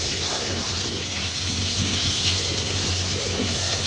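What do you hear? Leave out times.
Masala-coated snakehead fish pieces sizzling in shallow oil in a nonstick pan, over a steady low hum.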